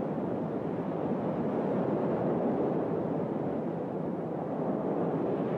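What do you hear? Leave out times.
Sea waves washing on the shore, a steady rushing wash that swells and eases gently.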